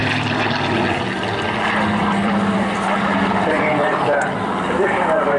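Rolls-Royce Griffon V12 engine of a Spitfire Mk XIX in flight, a steady propeller drone.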